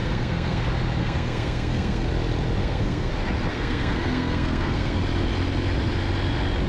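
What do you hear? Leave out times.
Motorbike engine running at a steady cruising speed while riding, with wind rushing over the microphone.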